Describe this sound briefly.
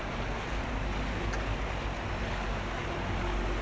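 A boat's engine running steadily, with water washing.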